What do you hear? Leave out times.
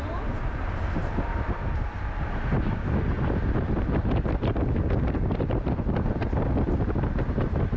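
Wind buffeting the microphone through an open car window while driving, over the low rumble of the car on the road.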